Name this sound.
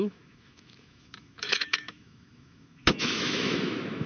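rifle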